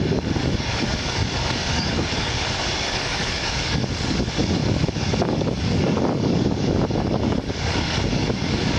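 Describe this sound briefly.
Container flat wagons of a long freight train rolling past.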